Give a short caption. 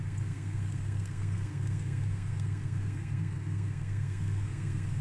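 Breaded potato-cheese croquettes sizzling in hot oil in a frying pan, with faint crackles, over a steady low hum.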